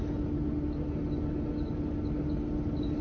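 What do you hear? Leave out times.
Inside an Alexander Dennis Enviro 200 single-deck diesel bus under way: the engine and drivetrain drone steadily with a constant hum, along with faint scattered ticks and rattles from the cabin.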